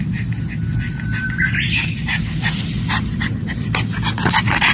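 A pug panting quickly and rhythmically as it runs, the breaths growing louder near the end, with a short rising whine about two seconds in.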